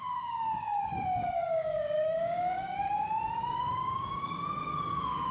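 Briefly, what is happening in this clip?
Fire engine on an emergency departure.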